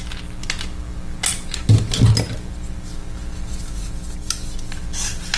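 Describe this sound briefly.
Hands handling a cordless soldering iron's plastic housing and small hand tools on a workbench: scattered small clicks, taps and scrapes.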